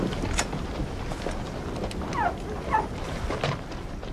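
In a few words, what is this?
animal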